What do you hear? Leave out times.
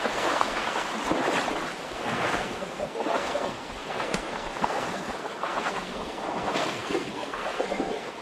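Shallow river water rushing over a riffle.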